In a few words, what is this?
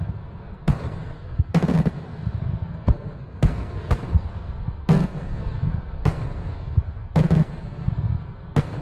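fireworks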